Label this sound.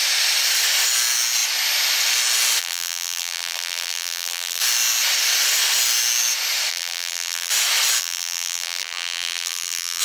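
angle grinder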